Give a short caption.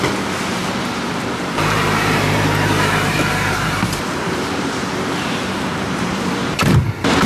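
Everyday sounds of getting into a car.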